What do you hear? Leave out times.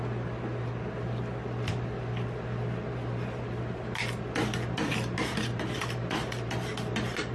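Two metal spatulas chopping and scraping ice cream and KitKat pieces on a steel cold plate.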